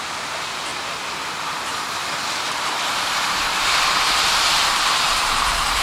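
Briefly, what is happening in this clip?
City traffic noise.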